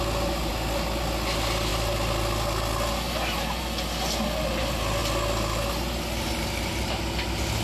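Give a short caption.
Diesel engine of a JCB 3DX backhoe loader running while it digs and loads soil.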